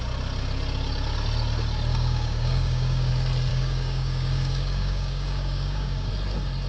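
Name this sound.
pickup truck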